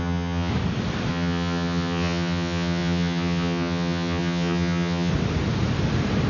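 Lake Superior waves breaking and washing up onto a sand beach, a steady surf.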